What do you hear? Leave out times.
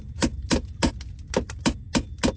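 Hammer driving nails into a log wall.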